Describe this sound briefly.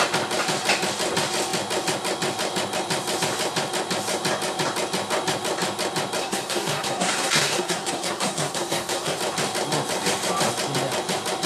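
CNY E900 computerised embroidery machine stitching out a design: a rapid, steady needle chatter as the hoop is moved along, with a few sharper clicks standing out.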